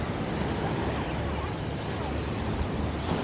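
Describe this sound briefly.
Wind buffeting the microphone over the steady wash of breaking surf, with faint voices of people on the beach.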